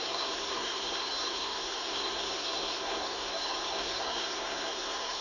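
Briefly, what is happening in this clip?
DeWalt benchtop thickness planer running steadily at full speed, a loud motor-and-cutterhead whine with a high steady tone.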